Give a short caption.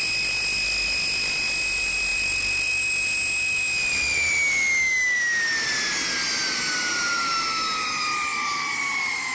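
Fouga Magister's twin Turbomeca Marboré turbojets running with a steady high whine over a low exhaust rumble as the jet taxis.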